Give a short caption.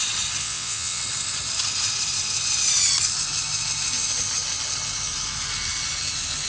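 LEGO electric motor running a Technic forward/reverse gearbox: a steady whirr of plastic gears meshing, with a few sharp plastic clicks along the way.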